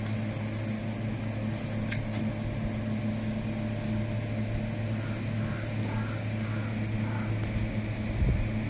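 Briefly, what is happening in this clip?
A steady low mechanical hum from a running machine.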